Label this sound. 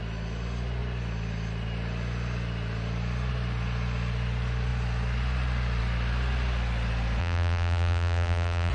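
jeep engine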